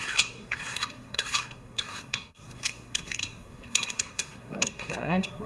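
Small metal parts being handled: a string of short clicks and scrapes as a coated drum plug is fitted into a metal holder plate and the cross-cut tester is picked up.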